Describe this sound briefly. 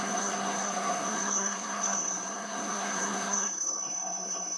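Metal lathe running, a carbide boring bar cutting inside the bore of a hard alloy roller blank: a steady machine hum under the cutting noise.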